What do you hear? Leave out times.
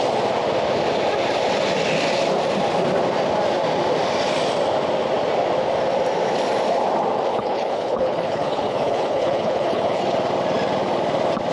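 Busy street ambience: a steady hum of traffic.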